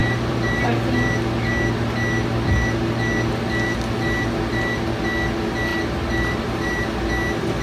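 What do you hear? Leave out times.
Endovenous laser console sounding its emission tone while the laser fires: a regular stream of short, high beeps over a steady low hum.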